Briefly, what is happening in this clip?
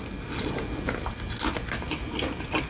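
Close-miked mouth sounds of someone eating fried chicken wing: wet chewing, lip smacks and clicks in an irregular stream.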